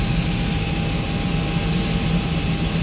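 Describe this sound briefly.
Robinson R66 turbine helicopter in cruising flight, heard from inside the cockpit: a loud, steady drone of rotor and turbine, with a strong low hum and thin, constant higher whines above it.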